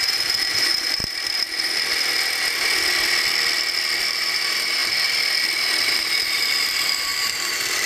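Reciprocating saw running and cutting with a Diablo carbide-strip blade whose carbide strip has completely blown out, so it cuts only on the outer teeth. A loud, steady run with a high whine, which eases in pitch and changes abruptly to a lighter, quieter running sound near the end.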